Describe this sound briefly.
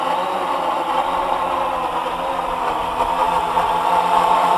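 AEE AP10 Pro quadcopter flying low: a steady buzzing hum from its propellers, several tones together that waver slightly in pitch.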